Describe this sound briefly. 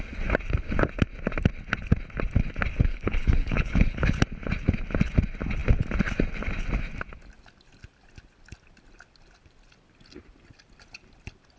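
Harness-mounted GoPro knocking and rubbing as a German Shepherd puppy moves about and climbs steps: a loud, dense clatter of jolts.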